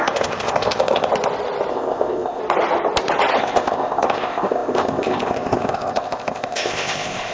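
Rapid rattling bursts of automatic gunfire on the soundtrack, a dense run of sharp cracks over a noisy bed, with a steady tone coming in near the end.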